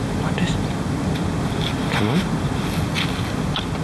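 A kangaroo biting at a slice of bread held out to it: two or three sharp clicks near the end. About two seconds in there is a short, low, falling voiced sound.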